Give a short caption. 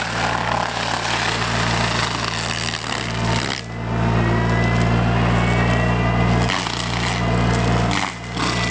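Bobcat E35 mini excavator's diesel engine running steadily under load, with a steady whine from the disc mulcher's spinning head.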